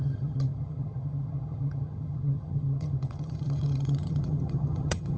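A steady low hum, with a few faint sharp metallic clicks from a torque wrench and socket being handled on the handlebar clamp bolts; the two clearest come close together about four and a half seconds in.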